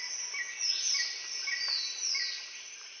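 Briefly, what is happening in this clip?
Birdsong.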